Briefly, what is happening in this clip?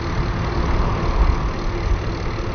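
An early-90s Bianchi Alante mountain bike being ridden: tyres rolling on pavement with a steady hum, and wind rumbling on the microphone.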